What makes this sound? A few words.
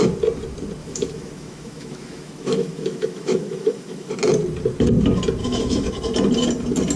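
wire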